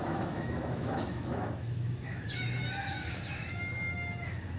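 A rooster crowing once, one long call starting about halfway in and breaking off a couple of seconds later, over a steady low hum.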